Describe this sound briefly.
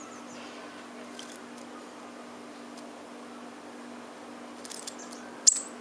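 Blue tit bathing in a shallow bird bath: a few short, sharp splashes as it flicks water over itself.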